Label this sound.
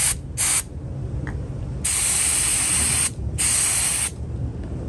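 spray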